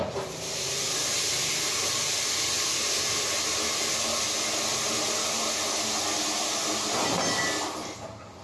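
A loud, steady hiss that starts about half a second in and stops about eight seconds in, with a short knock near the start and another about seven and a half seconds in.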